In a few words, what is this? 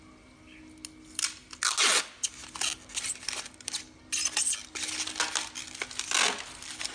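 packing tape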